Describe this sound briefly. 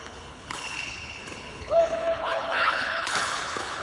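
Badminton rackets striking a shuttlecock during a rally.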